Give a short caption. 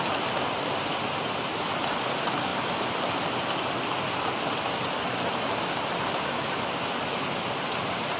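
Steady rain, an even hiss that holds unchanged with no thunder.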